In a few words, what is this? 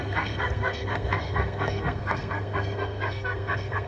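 model train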